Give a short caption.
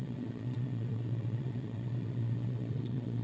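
Cabin noise of an ATR turboprop airliner climbing just after takeoff, heard beside the propeller: the engines and propellers give a loud, steady drone with a deep hum.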